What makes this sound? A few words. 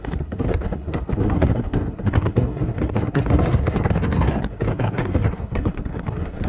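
wind noise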